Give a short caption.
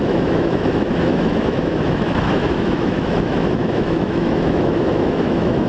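Motorcycle engine cruising at a steady speed, its drone holding one pitch, with wind rushing over the microphone.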